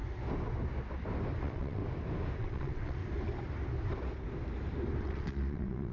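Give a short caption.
Wind buffeting the microphone of a board-mounted action camera while whitewater rushes around a surfboard riding a breaking wave, a loud, steady rush heaviest in the low end.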